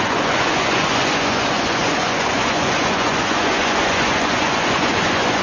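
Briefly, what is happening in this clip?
Steady rush of falling and running water from a small waterfall and its stream, broken by four short dips in level.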